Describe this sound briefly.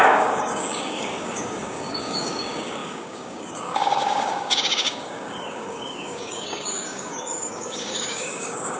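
Woodland birds calling and singing: many short, high chirps and trills overlapping throughout.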